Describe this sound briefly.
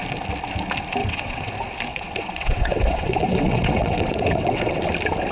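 Underwater rushing and bubbling, heard through a camera housing.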